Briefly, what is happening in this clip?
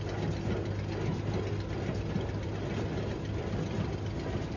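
Tractor engine and small square hay baler running steadily at close range while baling.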